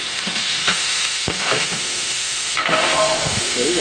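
Sliced onions frying in hot oil in a large aluminium pot, a steady sizzle, with a ladle stirring them and knocking against the pot a few times. A brief wavering pitched sound comes near the end.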